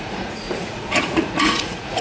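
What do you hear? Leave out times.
Water running and splashing in a stainless-steel sink as disassembled beer faucet parts are rinsed, with scattered clinks and knocks of metal parts against the sink.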